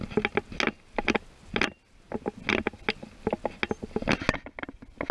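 Handling noise on a body-worn action camera: irregular sharp clicks and knocks as a hand touches and rubs the camera, with a denser stretch of rubbing near the end.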